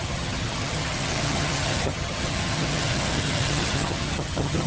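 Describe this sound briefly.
Rough, stormy sea surf breaking and churning over a rocky shore in a continuous loud wash. Wind buffets the microphone.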